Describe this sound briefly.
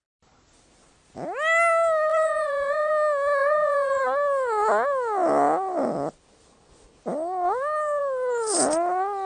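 A cat giving three long, drawn-out meows, one after another.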